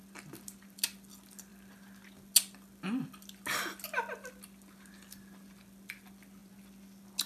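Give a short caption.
A person chewing king crab meat close to the microphone: wet mouth clicks and smacks scattered through.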